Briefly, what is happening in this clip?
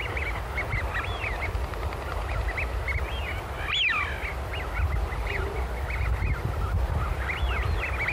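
A flock of Eurasian wigeon, the drakes giving short whistled 'piyu' calls over and over, faint overall with a few louder calls scattered through. A low, even rumble of wind lies underneath.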